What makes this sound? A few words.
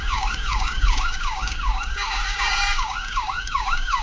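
siren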